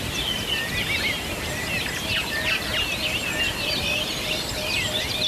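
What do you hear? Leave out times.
Many birds chirping together: a dense, continuous chorus of short, high, overlapping calls.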